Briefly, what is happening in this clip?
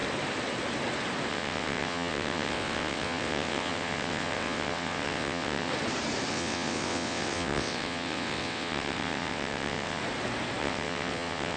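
Heavy tropical downpour falling steadily on a paved road, a dense, even hiss of rain splashing on the wet surface.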